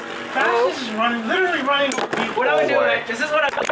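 People's voices talking and exclaiming, with a few sharp clicks between the words.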